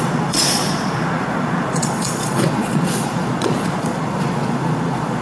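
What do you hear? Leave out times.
Wire being bent on a homemade metal jig for making two-way slide buckles: sparse light metallic clicks and taps, about seven in all.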